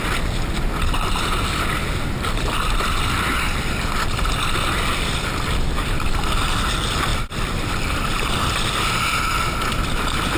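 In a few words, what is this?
paddle splashing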